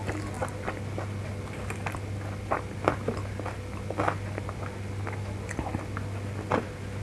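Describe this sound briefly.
Close-up eating sounds of someone chewing bhatura and shahi paneer with rice.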